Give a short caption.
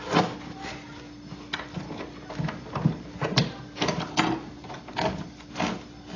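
Scattered light knocks and clicks from handling a cordless drill and a thick oak barrel head on a plywood workbench.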